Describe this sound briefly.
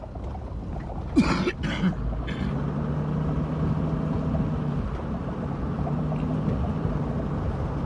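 Safari vehicle driving across rough grassland: a steady low engine and road rumble with wind buffeting the microphone.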